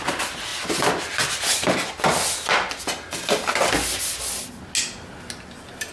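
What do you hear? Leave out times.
Handling noises on a workbench: rubbing, rustling and scratching with scattered sharp clicks and taps.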